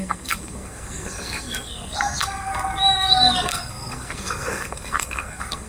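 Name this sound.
bird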